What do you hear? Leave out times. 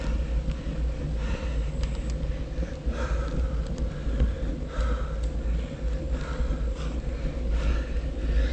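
Mountain bike riding over rough ground, picked up by a GoPro 11 Black action camera: steady low wind noise on the microphone under tyre noise.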